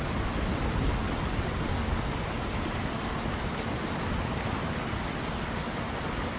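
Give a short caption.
Steady outdoor noise like a constant hiss, with no distinct events.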